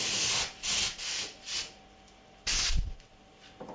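CNC router with a spiral end mill cutting plywood, heard as a string of short hissing bursts and then one louder, heavier burst about three seconds in.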